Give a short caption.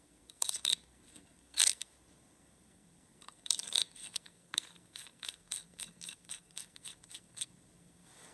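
Light clicks and taps of a Montblanc Bohème fountain pen's metal and resin parts being handled and fitted together.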